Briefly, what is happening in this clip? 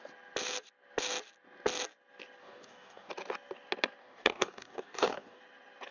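MIG welder arc crackling in short bursts as tack welds are laid to hold a wood auger bit onto a steel pipe.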